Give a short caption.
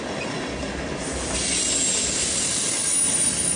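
Freight cars of a long train rolling past on a curve: a steady rumble and clatter of steel wheels on rail. High-pitched wheel squeal comes and goes, the wheel flanges grinding against the rail through the curve.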